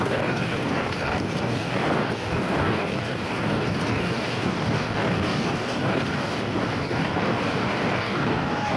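Mil Mi-17 helicopter's twin turbine engines and main rotor running at take-off power, a loud steady rush as it lifts off and climbs away.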